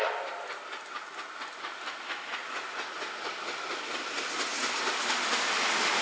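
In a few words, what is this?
steam train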